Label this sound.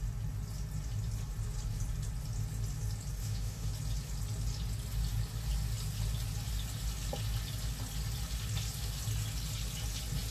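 frying food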